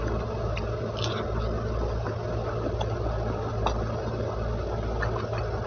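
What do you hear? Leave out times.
Close-miked chewing of pizza with the mouth closed, with a few soft mouth clicks here and there, over a steady low background hum.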